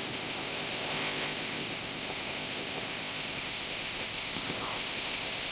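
A steady, high-pitched chorus of insects in the summer forest, unbroken and even.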